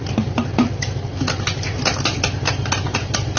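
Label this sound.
plastic bottle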